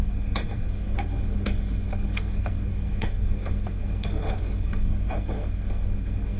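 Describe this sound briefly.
Flush side cutters snipping the excess wire leads of components off the underside of a circuit board. The snips are sharp, separate clicks at uneven intervals, about a dozen of them, over a steady low hum.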